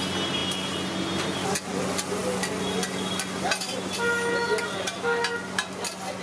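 Long metal spatula scraping and clanking on a large flat iron tawa griddle, a run of sharp clicks and scrapes from about one and a half seconds in, over a steady hum of street traffic. Two short horn beeps sound about halfway through.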